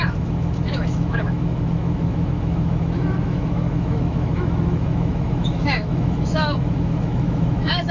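Semi-truck's diesel engine idling steadily, a low even hum heard from inside the cab.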